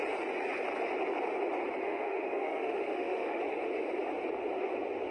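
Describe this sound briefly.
Steady rushing noise like static, the same all through.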